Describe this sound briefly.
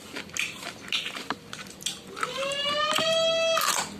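Close-up crunching and chewing of raw papaya stalks and leaves, with many crisp irregular bites.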